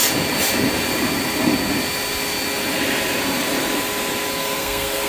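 Split-type air conditioner's outdoor unit running after cleaning: a steady machine hum with a few constant tones, with brief hisses near the start.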